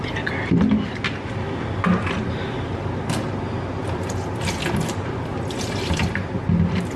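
Liquid pouring and splashing at a kitchen counter, with a few sharp knocks, the loudest about a second in.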